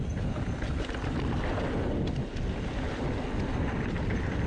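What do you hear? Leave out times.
Mountain bike riding fast down a dirt singletrack: a dense, continuous rattle of the bike's frame and parts and the knobby tyres over rough ground.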